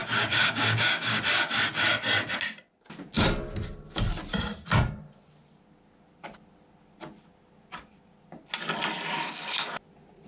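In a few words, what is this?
handsaw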